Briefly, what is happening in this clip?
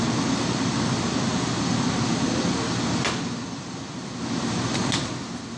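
Steady mechanical hum of kitchen equipment, with three sharp knocks of a knife on a plastic cutting board as a sushi roll is sliced.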